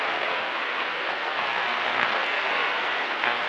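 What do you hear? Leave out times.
Cessna 172 Skyhawk cabin noise on the approach to land: the engine and propeller running with the rush of airflow, a steady even noise without distinct tones.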